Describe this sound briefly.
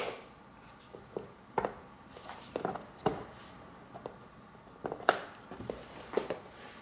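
A series of irregular sharp clicks and short scrapes as a metal tool pushes a poster frame's small soft metal retaining nails flat against the hardboard backing.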